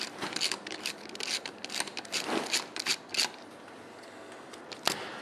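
A ratcheting screwdriver clicking and scraping as it backs out an action screw from a rifle's plastic stock. The clicks come in quick, irregular runs for the first three seconds or so, then thin out to a single sharp click near the end.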